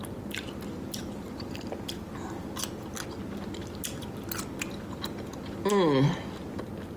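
A person chewing a bite of Kool-Aid-soaked dill pickle with the mouth closed: scattered small wet clicks and crunches. About two-thirds of the way through comes a short hummed "mm" that dips and rises in pitch, the loudest sound.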